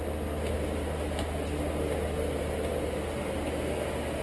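Steady low hum of a passenger ferry's engines running, with a few faint clicks from footsteps on the deck.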